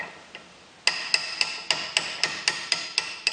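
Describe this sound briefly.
Hammer striking a cold chisel set against the old wheel-bearing inner race on a Mazda 6 front hub, to split the race off after it was notched with an angle grinder. Sharp, ringing metal-on-metal blows: a few single strikes.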